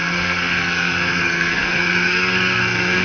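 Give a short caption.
Two-stroke mountain snowmobile riding through deep powder, its engine note rising and falling with the throttle.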